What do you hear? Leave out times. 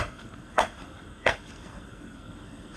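Silicone push-pop (pop-it) fidget toy, its bubbles pressed in by a fingertip one at a time.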